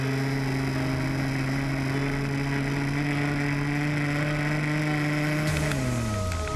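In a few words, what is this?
RC car engine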